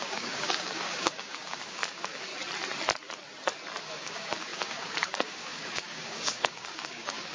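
Rain falling on the forest canopy: a steady hiss with irregular drips and taps on leaves.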